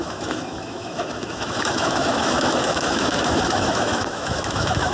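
A flock of pigeons cooing, with wing flaps and scattered sharp clicks as the birds move about and take off.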